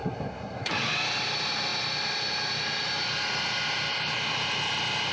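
Angle-grinder-powered homemade electric outboard motor switched on about a second in, then running steadily at half throttle: a loud, even electric-motor whine over a rushing noise.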